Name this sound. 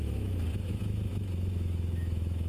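vehicle engine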